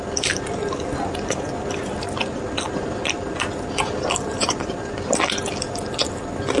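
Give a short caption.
Close-miked chewing and biting into spiced chicken drumsticks, with many sharp, wet mouth clicks.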